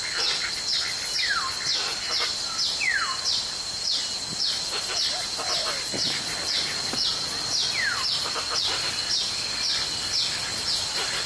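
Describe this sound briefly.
Swamp ambience.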